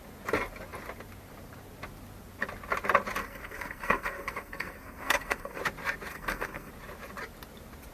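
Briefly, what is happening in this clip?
Hands working the old plastic instrument cluster housing of a 1978 El Camino loose from the dash: irregular plastic clicks, knocks and scraping, coming in clusters with short calmer gaps.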